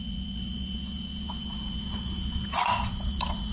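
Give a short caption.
Refrigerator compressor humming steadily as it pulls the low-pressure side down toward vacuum.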